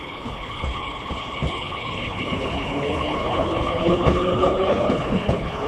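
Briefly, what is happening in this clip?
SNCF Z 50000 (Francilien) electric multiple unit accelerating away from a standstill.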